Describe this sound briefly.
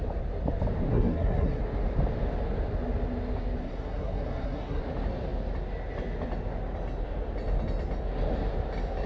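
Freight train of lumber-loaded flatcars rolling steadily past: a continuous rumble of steel wheels on rail with a clickety-clack of wheels over rail joints.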